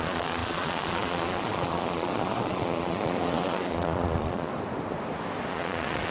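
Loud, steady rush of surf and wind by the sea in hurricane weather. The sound cuts out for an instant about six seconds in.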